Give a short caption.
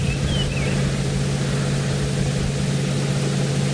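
Steady low mechanical hum, like an engine idling, holding a few constant low tones.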